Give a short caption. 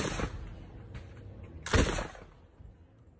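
M240 belt-fed machine gun in 7.62×51mm firing on full auto.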